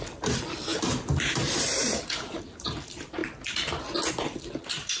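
Close-up eating sounds: wet chewing and lip smacks, along with fingers squishing rice and black dal together, heard as irregular short clicks and wet noises.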